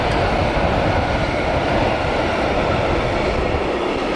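A passing train: a steady, loud rumble and rush of wheels on rails.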